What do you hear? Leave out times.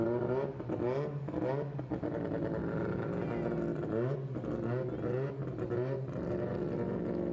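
Drag-race car engines revved hard over and over in rising and falling sweeps.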